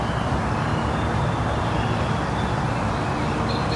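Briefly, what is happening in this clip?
Birds singing faintly, thin high notes coming and going.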